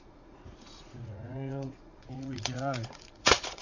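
A man's voice making wordless sounds, then the crackle of a foil trading-card pack wrapper being torn open, with one sharp tear near the end as the loudest sound.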